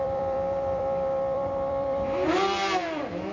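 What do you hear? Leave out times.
Sport motorcycle engines held at a steady high rev on the drag strip start line.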